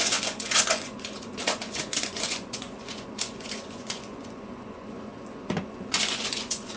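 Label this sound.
foil wrapper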